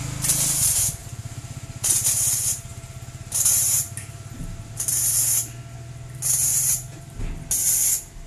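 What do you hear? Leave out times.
Gasless (flux-core) MIG welder laying a series of short tack welds.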